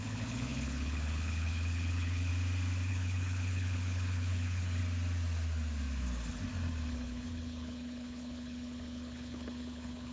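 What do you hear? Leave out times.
1981 Toyota Hilux's 3RZ four-cylinder engine pulling a rock climb in first gear at a 511:1 crawl ratio.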